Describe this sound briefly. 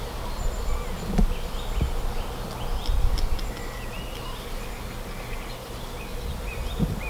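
Outdoor ambience: small birds chirping and calling now and then over a steady low hum. A few low thumps come through.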